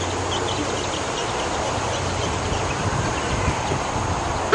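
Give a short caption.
Chickens foraging.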